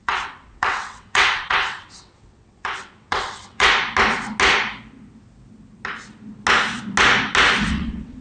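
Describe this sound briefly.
Chalk tapping and scraping on a chalkboard as numerals are written, a quick run of short, sharp strokes with brief pauses between figures.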